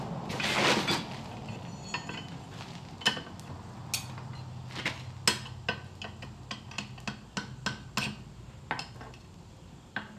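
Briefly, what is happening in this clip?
Hammer striking a hot steel rod held in a pin bending jig on an anvil, bending it into a dinner bell's shape.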